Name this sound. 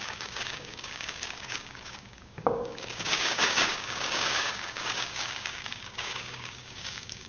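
plastic bag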